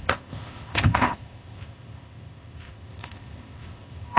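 Metal spoon clinking and scraping against a stainless steel mixing bowl while stirring flour, oil and water into dough: a few short sharp clinks, the loudest near the end.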